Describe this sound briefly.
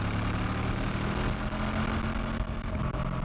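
Motorcycle engine running on the road, its pitch rising and falling with the throttle.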